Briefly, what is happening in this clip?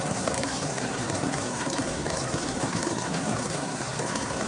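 Water pouring in a steady stream into a glass measuring jug as it fills.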